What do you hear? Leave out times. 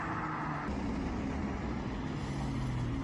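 Mercedes-Benz S400 (W222) 3.0-litre twin-turbo V6 through a stainless mid pipe and valved muffler.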